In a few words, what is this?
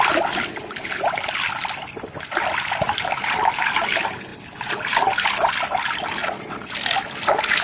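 water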